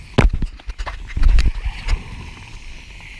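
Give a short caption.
A handheld GoPro being bumped and jostled on a wet trampoline: a few sharp knocks and thumps, over a faint steady hiss of water spraying.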